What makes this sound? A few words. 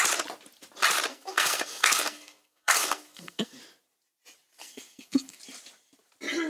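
gel blaster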